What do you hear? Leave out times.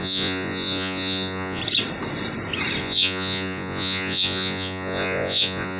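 Small songbirds calling.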